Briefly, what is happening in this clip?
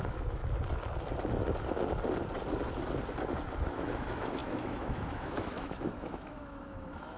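Wind buffeting the microphone and a steady rumble of movement over packed snow.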